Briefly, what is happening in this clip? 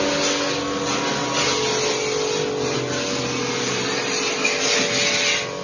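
Electric pressure washer running, its jet spraying water through a thin hose onto a room air conditioner's plastic grille and louver panels: a steady hiss over a steady motor hum.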